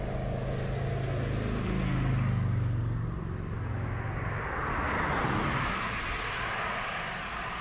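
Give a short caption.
A motor vehicle passes on the road.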